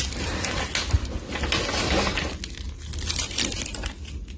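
Paper backing being peeled off a vinyl wall decal, a crinkling, crackling rustle with a few sharp clicks in the first two seconds, thinning out a little past halfway.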